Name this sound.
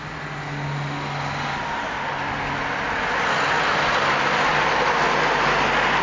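vehicle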